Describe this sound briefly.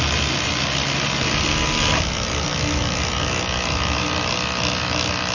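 Two 12-volt impact drivers, a Milwaukee M12 Fuel Gen 3 and a DEWALT 12V Xtreme, hammering long screws into stacked plywood at the same time.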